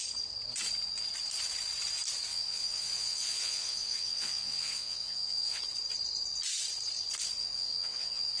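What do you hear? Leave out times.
Dry sticks and leaf litter rustling and snapping as twigs and branches are broken and stacked into an earth pit for a fire, a scatter of sharp cracks.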